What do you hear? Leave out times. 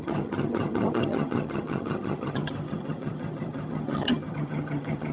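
Narrowboat engine started with the ignition key.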